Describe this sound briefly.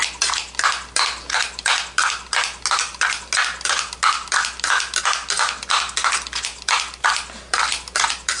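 Kitchen scissors snipping chopped kimchi inside a stainless steel cup.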